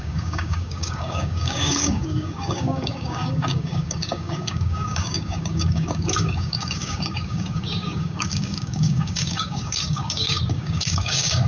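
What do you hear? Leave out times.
Close-miked chewing and biting of deep-fried aloo kachoris dipped in potato curry, with many short mouth clicks and crunches throughout, over a low steady hum.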